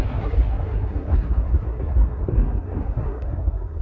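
A loud, deep rumble like rolling thunder, heaviest in the bass, swelling unevenly without a break.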